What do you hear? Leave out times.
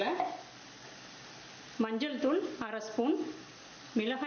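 Onion-tomato paste frying in oil in a stainless-steel pan, a steady sizzle, stirred and scraped with a wooden spatula. A voice talks over it in several stretches.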